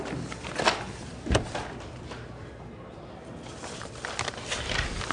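Two sharp knocks about two-thirds of a second apart. Near the end comes rustling and crinkling of things being handled, growing louder.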